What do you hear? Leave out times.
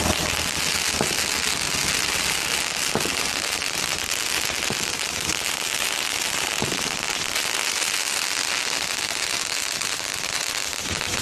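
A 12-shot aerial firework cake firing.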